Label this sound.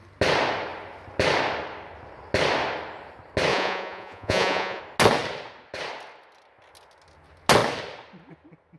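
gunshot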